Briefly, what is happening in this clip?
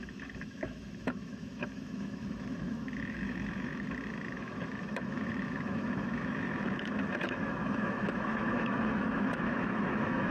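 Wind rushing over the microphone of a handlebar-mounted camera, with tyre and road noise from a bicycle riding along a paved road.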